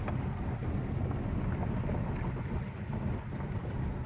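Hyundai Porter II small truck driving over a rough gravel track, heard from inside the cab: a steady low engine and road rumble with scattered light rattles and knocks from the bumpy ground.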